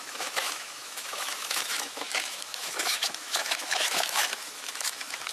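Plastic food pouches and paper-and-plastic packaging crinkling and rustling as they are handled and opened, in irregular crackles that are busiest through the middle.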